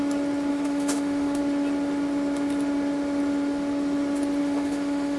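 A steady electrical hum at a few hundred hertz with fainter overtones above it, holding one pitch, with a few faint light clicks.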